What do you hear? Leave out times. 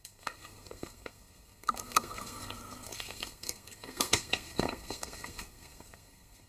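Hands handling a small camera box and unfolding a folded paper instruction leaflet: faint, irregular paper rustling and crinkling with scattered light clicks and taps.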